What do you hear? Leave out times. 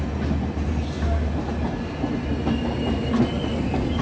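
Humsafar Express passenger coaches rolling slowly past as the train departs, wheels knocking over rail joints now and then over a steady rumble.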